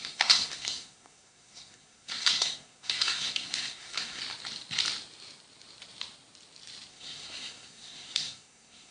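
Thin plastic crinkling and rustling as it is handled, in a run of short crisp rustles and clicks, loudest in the first half.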